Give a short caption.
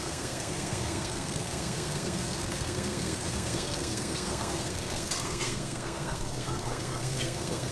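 Battered pork ribs deep-frying in the oil of a commercial fryer, a steady sizzle, with a few light metal clicks from steel tongs against the fryer basket.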